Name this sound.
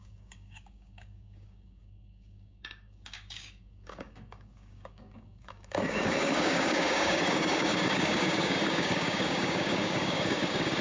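hand mixer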